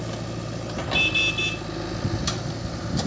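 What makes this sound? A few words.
tractor engine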